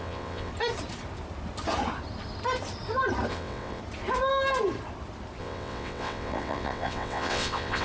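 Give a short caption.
Rottweiler giving short, high-pitched excited barks and yips at intervals while working at heel.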